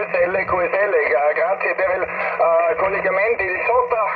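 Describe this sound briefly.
Another amateur station's voice coming in over a portable QRP HF transceiver, thin and band-limited through the radio's small speaker, over a steady hum.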